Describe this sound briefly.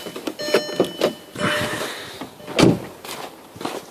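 Car door-ajar warning chime pinging in two short runs from a 2004 Volkswagen Jetta with its driver's door open.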